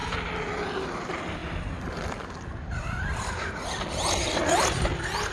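ARRMA Notorious RC stunt truck's brushless motor whining, rising and falling in pitch as the throttle is worked, with the sharpest rising whines about four to five seconds in.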